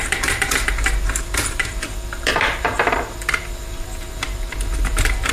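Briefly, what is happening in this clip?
Screwdriver turning a brass terminal screw on a plastic switch board: a run of faint, irregular clicks and scrapes of metal on plastic, with the board and wires being handled.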